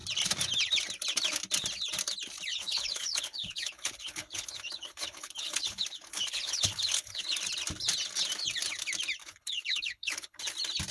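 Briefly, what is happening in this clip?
A brooder full of young, partly feathered chicks peeping constantly, many short falling peeps overlapping, with wings flapping and scuffling among them.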